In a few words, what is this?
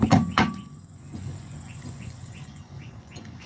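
wheel hub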